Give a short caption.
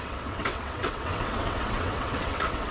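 Passenger train passing, its wheels clicking over the rail joints above a steady rumble.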